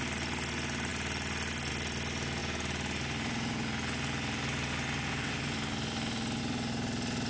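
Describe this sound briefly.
Engine of a small movable backhoe running steadily while its digging arm works a trench, the note shifting slightly a couple of times.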